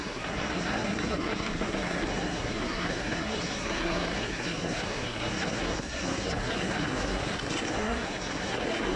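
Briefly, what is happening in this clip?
Steady wind rushing over the action camera's microphone, mixed with the rolling rumble of an electric mountain bike's tyres on a dirt and stone trail.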